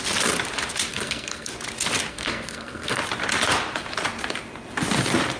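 Magazines and papers being handled and tossed into a cardboard box: a rapid, irregular string of paper rustles, slaps and light knocks.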